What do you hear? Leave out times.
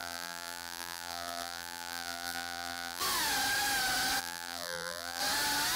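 FPV drone's brushless motors and propellers whining loudly, heard from the drone's own camera, the pitch rising and falling with the throttle.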